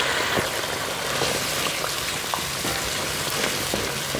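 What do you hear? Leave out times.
Ground onion and cumin seeds sizzling in hot oil as the onion is browned, a steady frying hiss.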